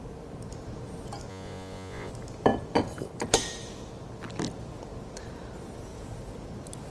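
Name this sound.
clicks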